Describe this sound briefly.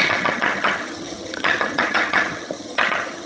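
Chalk tapping sharply against a blackboard in quick clusters of clicks, as dots are drawn one after another.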